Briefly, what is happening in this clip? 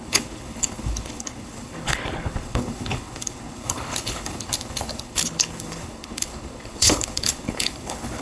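Plastic Bionicle parts clicking and snapping together as they are handled and joined, in scattered irregular clicks with a few sharper snaps.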